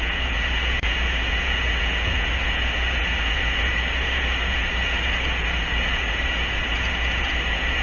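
Steady background hiss with a low hum underneath: constant room or recording noise, with no distinct events.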